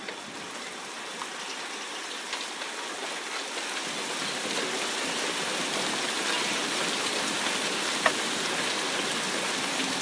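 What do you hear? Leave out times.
Curry simmering in a pan: a steady bubbling hiss with scattered sharp pops as bubbles burst.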